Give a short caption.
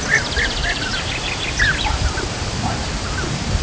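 European bee-eaters calling.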